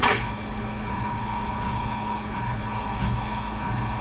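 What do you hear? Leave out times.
Prusa RepRap 3D printer running a dry-run print with no filament: its stepper motors whine steadily with several tones at once.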